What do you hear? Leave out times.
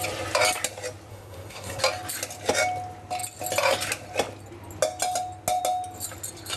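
A steel ladle stirs lotus stem and potato pieces through sizzling masala in a pressure cooker, scraping and clinking against the pot many times.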